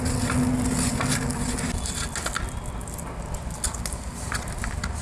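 A hand kneading and squishing a soft dough of mashed pumpkin and gram flour in a steel bowl, with a few sharp clicks of hand against the metal scattered through it.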